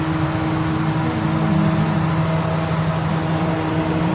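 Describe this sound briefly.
Steady low hum over an even hiss of background noise, with no clear event in it.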